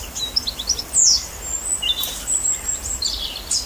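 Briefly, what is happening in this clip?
Small birds singing, a busy run of short chirps and quick whistled notes, over a steady low rumble.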